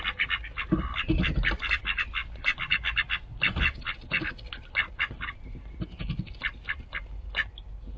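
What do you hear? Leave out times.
A female duck dabbling at bird seed in a feeding bowl: long runs of rapid bill clicks and smacks with short pauses, and now and then a dull knock against the bowl.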